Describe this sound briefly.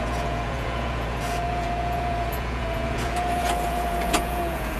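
Landini Blizzard 65 tractor's Perkins four-cylinder 4.0-litre diesel running steadily, heard from inside the cab.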